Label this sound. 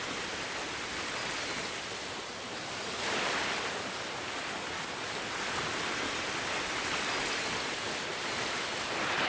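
water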